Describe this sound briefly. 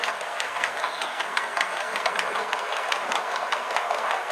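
Model train running along the track, its wheels clicking over the rail joints in a fast, steady patter.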